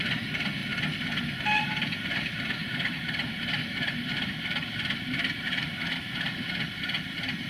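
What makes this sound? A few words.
diesel locomotive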